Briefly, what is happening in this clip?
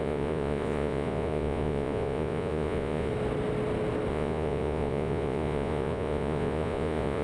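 Ultralight trike's Rotax 582 two-stroke engine running steadily in flight during the climb, one constant droning tone over an even rush of wind in the open cockpit.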